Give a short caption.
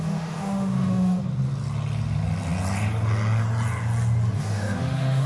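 Several modified front-wheel-drive demolition derby cars' engines running and revving together, their pitch rising and falling as the cars push around the dirt arena.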